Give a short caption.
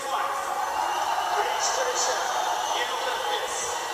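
A man's voice announcing over an arena public-address system, echoing and indistinct, reading out the judges' scores.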